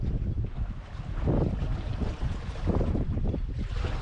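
Wind buffeting the microphone on the deck of a sailboat under sail: a heavy low rumble that swells and eases with the gusts.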